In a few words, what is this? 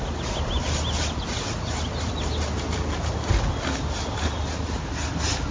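paintbrush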